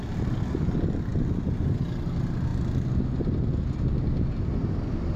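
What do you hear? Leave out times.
Wind buffeting the microphone over the low rumble of a moving vehicle.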